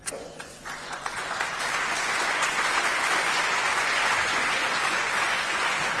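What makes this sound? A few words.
applause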